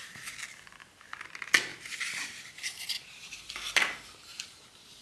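Clear plastic clamshell packaging of an M.2 SSD being handled and pried open: small plastic rustles and clicks, with two sharper snaps, one about two seconds in and one about four seconds in.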